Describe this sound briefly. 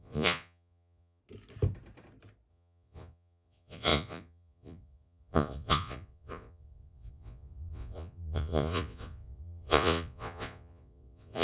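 Rusty steel drill press vise parts set one after another into a plastic bucket, a run of separate clunks and clinks.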